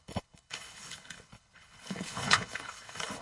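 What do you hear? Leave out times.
Rummaging in a plastic storage tote on a car roof rack: a backpack shoved aside, the plastic lid and the contents knocking and rustling irregularly.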